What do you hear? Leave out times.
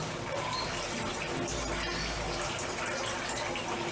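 Steady trickling and hiss from a propane-fired pot still at work, its cooling water circulating by a small pump from a bucket.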